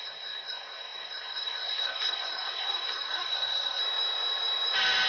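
Sound decoder in a model SD40T-2 diesel locomotive playing its diesel engine sound through the model's small onboard speaker, getting louder about one and a half seconds in as the volume is turned up, which is then called pretty loud. A short louder burst with a pitched tone comes about four and a half seconds in.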